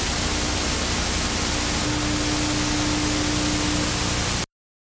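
Hiss of analogue video static over colour bars, with a low steady hum that grows stronger about two seconds in. It cuts off abruptly into silence about four and a half seconds in.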